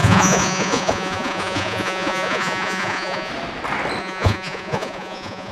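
Futsal ball being kicked and bouncing on an indoor court during play, with a sharp single kick about four and a half seconds in and a few lighter knocks. The hits echo in a large sports hall, and there are short high squeaks among them.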